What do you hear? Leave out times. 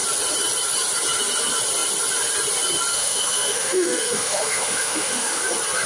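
Hand-held hair dryer blowing steadily, a constant rushing hiss with a thin high whine over it, as the hair is brushed into shape.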